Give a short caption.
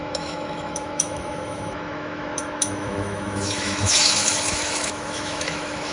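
Battered dory fish fillets deep-frying in oil in a stainless steel saucepan: a steady sizzle.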